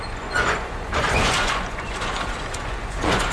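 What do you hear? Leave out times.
Road traffic crossing a railway level crossing: cars and lorries drive over the rails, each passing wheel giving a sharp knock or clatter over a steady rumble of tyres and engines.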